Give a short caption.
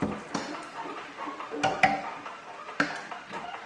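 Washing up in a stainless steel sink: plastic bowls and a pot knocking and clattering against the sink and each other at irregular intervals, over running tap water.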